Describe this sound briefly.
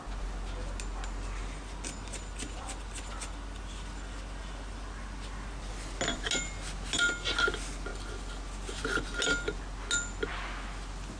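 Steel hand tools clinking against a small two-stroke engine's flywheel and fan fins.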